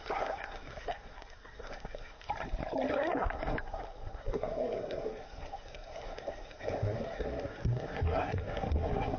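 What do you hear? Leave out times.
Water heard by a submerged camera: sloshing and gurgling bubbles, dull and low.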